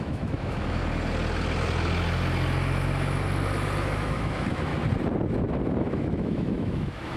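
Road traffic passing close: a coach bus's diesel engine runs with a steady low drone as it drives by, fading out about halfway through, then a small car drives past.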